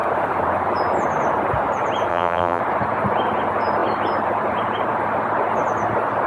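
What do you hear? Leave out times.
Small birds chirping in short repeated high calls over a steady rushing background noise.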